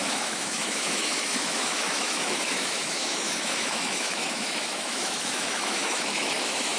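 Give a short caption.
Small waves washing and breaking in the shallows at the shoreline.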